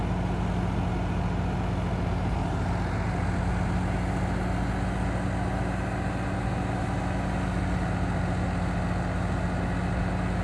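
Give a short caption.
Massey Ferguson 360 Turbo tractor's diesel engine running steadily under load at about 1800 rpm, driving a thresher through its PTO shaft, with the thresher running along with it.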